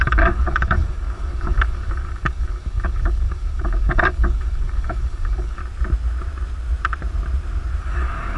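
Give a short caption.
Skis sliding and scraping over packed snow, a hiss that swells and fades with the turns, with scattered clicks and a steady low wind rumble on the action camera's microphone.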